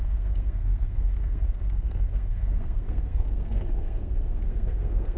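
Pickup truck driving slowly, heard from inside the cab: a steady low engine and road rumble.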